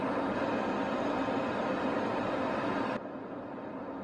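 Steady in-flight aircraft noise, engines and rushing air, recorded from inside a plane. About three seconds in it cuts abruptly to a quieter, less hissy steady noise from a second aircraft's cockpit.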